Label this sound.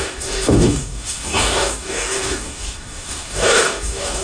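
footsteps and breathing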